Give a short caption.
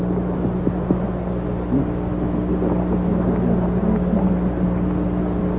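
Steady low electrical hum in old broadcast audio, with a few faint scattered rustles and small knocks over it.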